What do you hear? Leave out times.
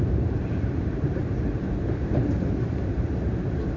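Siemens Nexas electric suburban train running along the line, heard from inside the carriage as a steady low rumble of wheels and motors.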